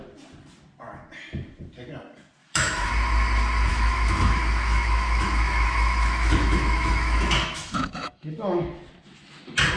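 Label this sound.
electric hoist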